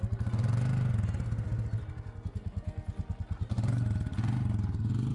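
A small engine running, with a low, pulsing idle that picks up and smooths out about half a second in, falls back to pulsing, and picks up again later.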